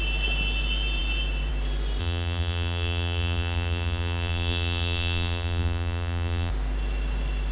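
Steady low electrical hum, with faint high-pitched tones coming and going.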